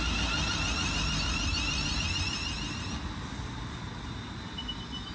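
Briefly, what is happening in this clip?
Electric multiple-unit passenger train running past and away along the platform, its low rumble fading steadily.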